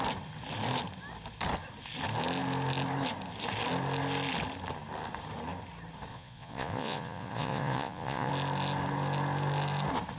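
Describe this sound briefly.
Jet ski engine running under way, its pitch rising and falling over and over as the throttle and load change across the waves, with wind and spray noise. Several sharp slaps cut through it.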